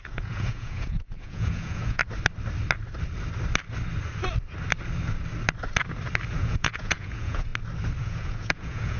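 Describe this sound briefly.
Wind buffeting the microphone of a chest-mounted camera on a windsurfer planing at speed, a loud steady rumble over rushing water and spray, with many short knocks as the board runs over chop.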